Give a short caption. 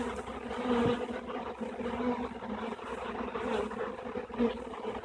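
A swarm of honey bees buzzing at close range as it clusters on a swarm trap: a steady hum that swells and fades a little.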